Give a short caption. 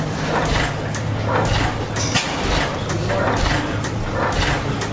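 Antique stationary engines running together: a steady low hum under irregular clattering and knocking.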